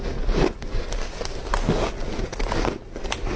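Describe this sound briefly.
Close-miked crunching of refrozen shaved ice being bitten and chewed: a dense, crisp crackle of many sharp little cracks as the layered ice breaks between the teeth.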